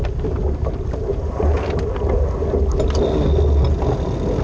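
Wind buffeting the microphone over water rushing past the hull of a J/105 sailboat under way, with scattered light clicks.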